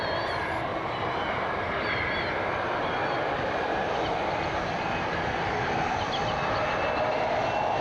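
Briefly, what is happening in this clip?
Beechcraft King Air B200's twin Pratt & Whitney PT6A turboprops running at taxi power as the aircraft turns and lines up on the runway: a steady turbine whine over a propeller drone. The sound gradually grows louder.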